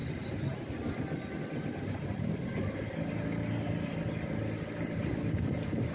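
Motor launch's engine running steadily, heard from aboard with water and wind noise, with a brief thump about five and a half seconds in.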